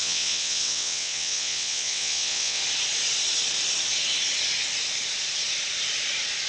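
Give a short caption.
Steam hissing from a South African Railways steam locomotive's open cylinder drain cocks.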